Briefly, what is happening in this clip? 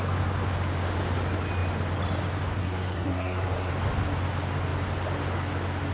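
Outdoor canal-side ambience with a steady low engine hum.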